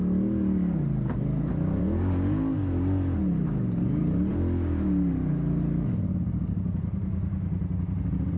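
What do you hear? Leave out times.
Polaris RZR side-by-side engine revving up and falling back in repeated throttle blips as it crawls over rocks, with steadier running in between. Scattered knocks and clatter from the rocks underneath.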